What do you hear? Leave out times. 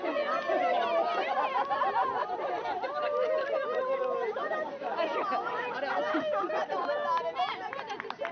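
Many children's voices talking and calling out at once, overlapping into a loud chatter.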